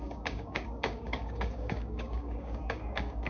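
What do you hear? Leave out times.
A tarot deck being shuffled by hand.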